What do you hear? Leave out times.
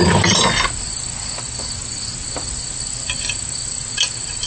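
Enamelware coffee pot and metal utensils being handled on a wooden table: a dozen or so separate clinks and knocks, spaced irregularly, over a steady high insect drone.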